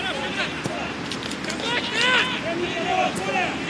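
Pitch ambience at a football match: players' distant shouts and calls over a steady background murmur.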